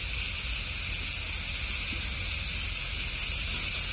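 Chicken pieces with chopped onion and tomato frying in oil in a steel kadai, a steady sizzling hiss with a low rumble underneath.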